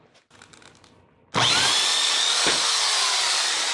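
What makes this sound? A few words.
power drill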